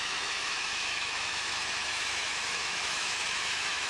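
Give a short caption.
Steady industrial machinery noise inside a working ferroalloy plant: a constant loud hissing din with a low hum beneath.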